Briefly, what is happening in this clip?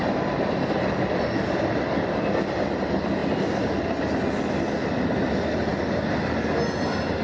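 BNSF freight train with diesel locomotives passing on curved track: a steady rumble of engines and rolling cars.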